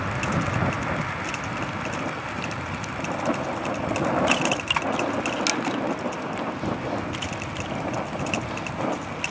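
Wind buffeting the microphone and tyre noise from a bicycle rolling along a tarmac road, with a light, regular ticking throughout.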